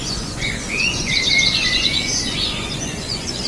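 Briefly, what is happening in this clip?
Several songbirds singing at once, overlapping chirps, warbles and fast trills, over a faint steady background hiss.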